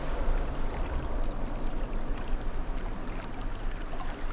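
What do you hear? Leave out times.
Wind and river water around a small fishing boat.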